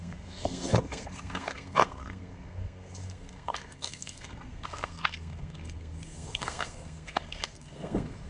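Irregular crunching and scraping of feet shifting on loose gravel, with the rustle of a rope being handled and pulled.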